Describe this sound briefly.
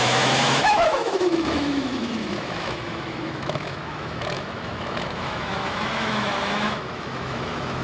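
International Hot Farm pulling tractor's engine running hard under load as it drags the weight-transfer sled, its note sagging a little as the sled bogs it down.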